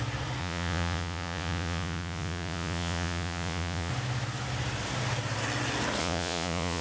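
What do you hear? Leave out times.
Diesel locomotive's engine running with a deep, steady drone.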